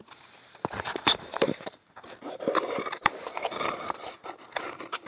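A small white cardboard box being handled and opened among packing materials: irregular scraping and rustling with a few sharp clicks, the loudest about a second in.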